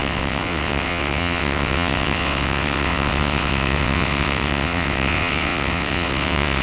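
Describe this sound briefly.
Boeing 737-300's CFM56-3 turbofan engines running at low taxi power as the airliner taxis past.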